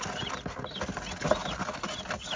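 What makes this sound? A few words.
guinea keet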